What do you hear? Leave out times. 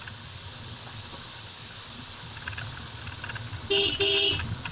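Maruti Vitara Brezza crawling over a rough gravel mountain track.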